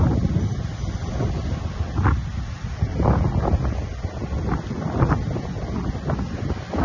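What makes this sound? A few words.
wind noise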